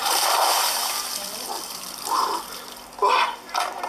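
A bucket of ice water dumped over a man, splashing down onto the pavement in one loud rush that fades over about a second and a half. A few short, sharp sounds follow near the end.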